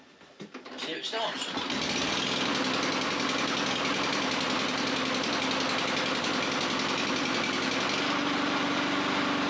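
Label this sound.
lawn mower engine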